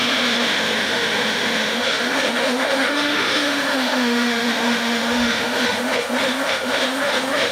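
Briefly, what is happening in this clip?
Magic Bullet blender motor running continuously, chopping chunks of green apple, ginger and lemon with no liquid added. Its pitch wavers up and down as the load on the blades changes.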